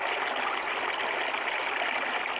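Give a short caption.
Shallow stream of water flowing and splashing over rocks in a small cascade, a steady, unbroken sound.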